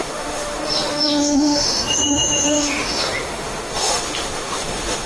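A flying insect buzzing with a steady, slightly wavering hum that fades out a little past halfway. Brief high chirps sound over it in the middle, and there is a single short scuff later on.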